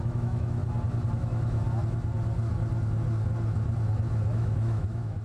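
Mazda RX-7 race car's rotary engine running at steady revs, heard from inside the stripped cabin along with road noise. The sound fades out near the end.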